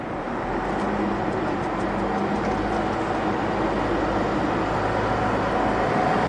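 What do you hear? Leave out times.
Street traffic noise by tram-track construction work: vehicles passing in several stretches that swell and fade.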